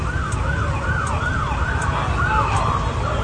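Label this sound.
siren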